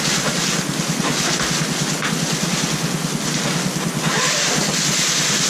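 Rustling of plastic bags and fabric as a hand rummages in a suitcase lid pocket. It gets louder for a moment after about four seconds.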